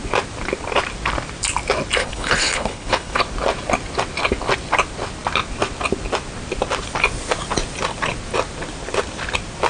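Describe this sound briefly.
A person chewing food with the mouth closed, close to the microphone.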